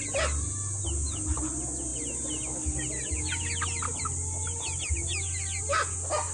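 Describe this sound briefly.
A flock of silkie chickens clucking and chirping, many short calls overlapping.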